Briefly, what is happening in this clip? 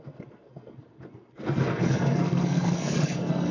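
Benchtop drill press drilling a series of holes in a bracket plate.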